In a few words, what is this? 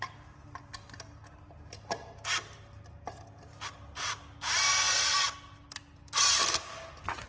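power tool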